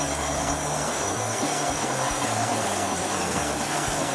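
ASL RT3 ride-on planetary concrete grinder running with its ASL 220V dust vacuum attached: a loud, steady motor drone with a high, constant vacuum whine. The low hum changes pitch about a second in.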